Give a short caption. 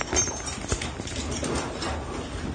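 Footsteps and scuffing on sandstone and grit while scrambling through a slot canyon.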